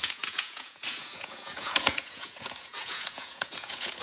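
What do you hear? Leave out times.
Plastic wrapping of a Panini Mosaic basketball card hanger pack being torn open and crinkled, with the cards being handled: a busy, irregular run of crackles, rustles and tearing.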